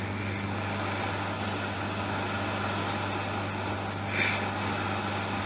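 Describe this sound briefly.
Hot air rework station blowing: a steady fan hiss over a low hum.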